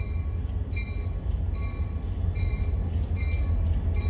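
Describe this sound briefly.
Union Pacific diesel freight locomotive sounding its multi-note air horn: two short blasts.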